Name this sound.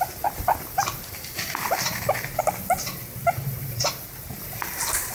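guinea pig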